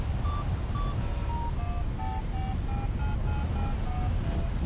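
Wind rushing over the microphone in paraglider flight, with a paragliding variometer beeping in short tones at shifting pitch, about three a second, from about half a second in until near the end. Interrupted beeps like these are how a variometer signals that the glider is climbing in lift.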